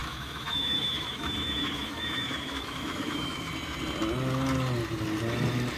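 Battery-powered toy train's small electric motor and plastic gears whirring, with a steady high whine. A brief low voice-like hum comes in about four and a half seconds in.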